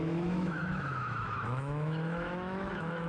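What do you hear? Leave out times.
Car engine held high in the revs while drifting, the pitch dipping and climbing back several times as the throttle is worked, with tyre squeal.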